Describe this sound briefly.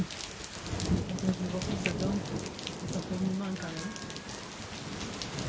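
Steady rain falling, with many close drop hits on a nearby surface.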